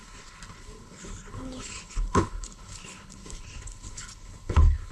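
A plastic ball being passed between hands on a carpeted floor, with dull thumps: one about two seconds in and two close together near the end.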